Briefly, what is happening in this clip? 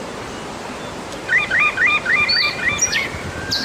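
Several songbirds singing in turn.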